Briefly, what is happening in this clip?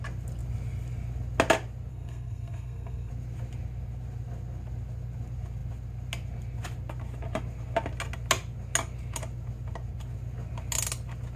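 Scattered clicks and light metallic clinks of a hand wrench working a bolt on a snowmobile's oil reservoir mount, in small clusters, over a steady low hum.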